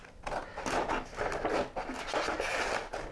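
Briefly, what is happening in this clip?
Scissors cutting through a sheet of drawing paper along a curve: a continuous run of short, crisp snips.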